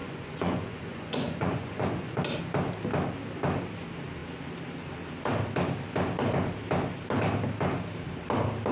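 Meat cleaver chopping a goat's head on a wooden chopping block: a run of quick blows, about two or three a second, a pause of a second and a half while the pieces are moved, then another run of blows.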